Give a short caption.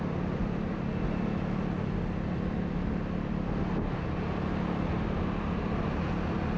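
A vehicle engine running steadily on the move through city traffic, under a constant haze of road noise.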